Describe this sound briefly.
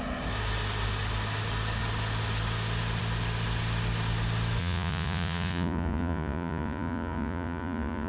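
Mercedes-Benz test truck running at low speed on a test track, with a low steady engine hum. The sound changes abruptly several times as different shots are cut together, and a high hiss comes and goes between shots.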